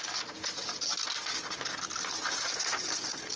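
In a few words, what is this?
paper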